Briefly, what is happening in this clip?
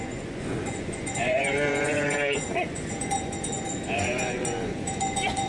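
A calf bleating in short, wavering calls, about six in all, in two bunches with a long gap between them.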